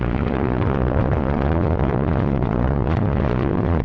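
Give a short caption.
Freefall wind blasting over a helmet camera's microphone: a loud, steady rush and rumble.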